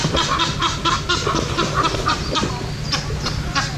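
A duck hooked on a fishing line calling in quick repeated calls, about four a second.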